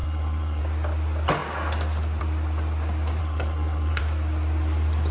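Brittle plastic push-pin clips of a Jeep Grand Cherokee door trim panel cracking and popping as the panel is pried off. One sharp loud crack comes about one and a half seconds in, then several lighter clicks, over a steady low hum. The clips are old and brittle, and some of them break.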